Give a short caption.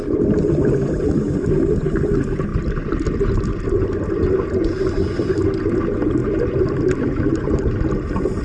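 Scuba regulator breathing heard underwater: a steady gurgle of exhaled bubbles.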